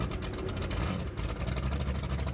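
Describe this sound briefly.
Rumble of hot rod engines running at low speed as cars move slowly through the show lot, with crowd chatter.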